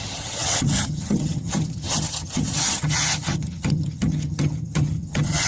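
Channel-lock pliers scraping and chipping frozen-spray ice off an aluminum boat deck: a quick run of short rasping strokes, about two or three a second, starting about half a second in.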